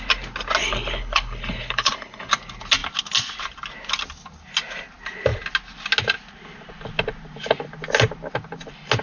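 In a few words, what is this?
brake controller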